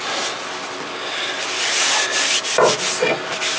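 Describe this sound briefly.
Cloth rubbing and wiping boiled linseed oil off a hatchet's steel head and wooden handle.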